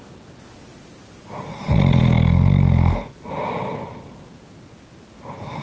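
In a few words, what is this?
snoring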